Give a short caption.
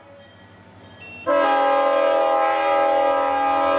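A five-chime air horn on an EMD SD40-2 freight locomotive sounding a chord in two long blasts.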